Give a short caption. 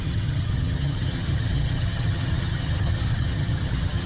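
Cat 304 mini excavator's diesel engine running steadily.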